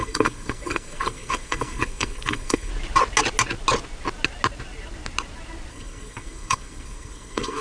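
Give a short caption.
A spoon clicking and scraping against a pot while stirring vinegar into cooked rice for sushi.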